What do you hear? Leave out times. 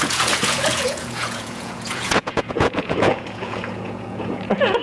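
Water splashing and sloshing in a shallow plastic kiddie pool as a Siberian husky puppy jumps and paddles in it.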